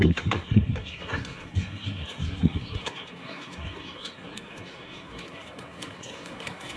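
Goats moving about in a pen, with scattered hoof taps and scuffles on a concrete floor. A few loud low thumps come in the first second.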